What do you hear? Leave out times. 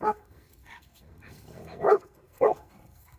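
Turkish Kangal dog barking: six short, separate barks, irregularly spaced.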